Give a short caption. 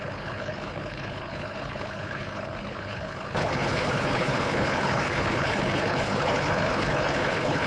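IH McCormick 276 tractor's diesel engine running steadily under load as it pulls a two-furrow mounted plough.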